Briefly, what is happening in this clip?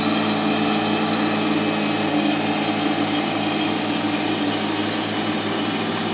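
Utility-vehicle engine running at a steady, unchanging speed, a constant hum with no revving.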